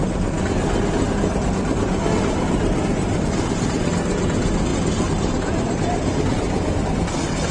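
Steady street background noise: a continuous traffic rumble with faint voices mixed in.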